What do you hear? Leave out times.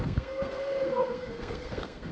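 Mountain bike ride noise: wind buffeting the microphone with knocks and rattles from the rough trail.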